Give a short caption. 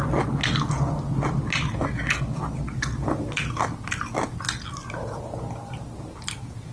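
A man chewing and crunching raw lettuce and fresh leafy greens close to the microphone.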